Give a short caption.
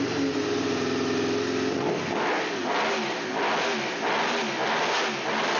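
Motorcycle engine running through an Aprilia Tuono exhaust silencer: it idles steadily.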